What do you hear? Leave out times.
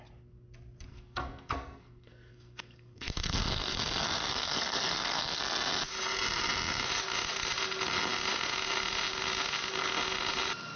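A few sharp metal clicks and knocks as a steel quick-change ear is set against an excavator bucket.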